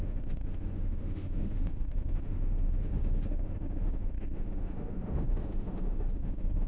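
Running noise inside a moving Iyonada Monogatari diesel railcar: a loud, steady low rumble of engine and wheels on the rails.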